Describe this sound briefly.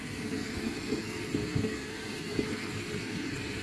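Water running steadily from a bathroom tap, with soft rubbing of a small terrycloth towel wiped over the face.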